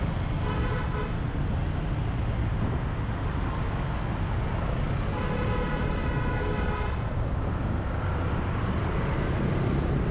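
Road traffic with a steady low rumble, and vehicle horns sounding: a short toot about half a second in and a longer one around the middle.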